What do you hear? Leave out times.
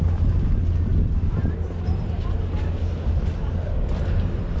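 Wind buffeting a handheld camera's microphone, a dense low rumble with a steady low hum beneath it.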